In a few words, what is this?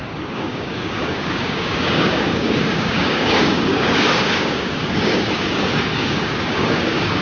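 jet airliner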